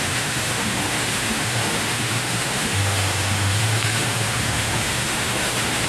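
Steady rush of falling water, with a faint low hum coming and going underneath.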